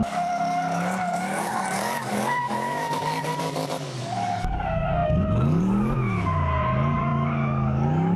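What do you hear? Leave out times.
Twin-turbo LS V8 in a Nissan 350Z drift car revving up and down as the car slides, with tires squealing over the engine.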